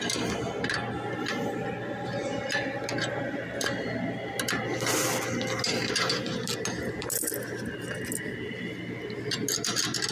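Irregular small metallic clicks and clinks of a nut and screwdriver on a tamper switch's threaded mounting rod as the hardware is loosened, with a quick cluster of clinks about nine and a half seconds in, over a low steady hum.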